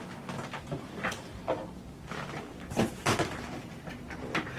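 Small objects handled on a fly-tying desk: a few short knocks and clatters, the sharpest pair about three seconds in.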